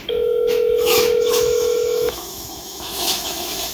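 Telephone ringback tone heard through a smartphone's speaker: one steady ring about two seconds long, starting a moment in, while the outgoing call rings unanswered.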